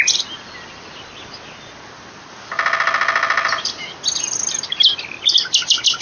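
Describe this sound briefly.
Several woodland birds calling in turn over faint forest background.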